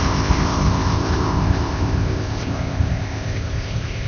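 Motorcycle engine running steadily at low speed, a continuous low hum with road and traffic noise around it.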